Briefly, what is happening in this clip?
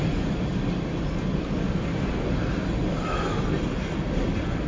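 Freight cars of a CSX mixed freight train rolling past, a steady noise of steel wheels on rail.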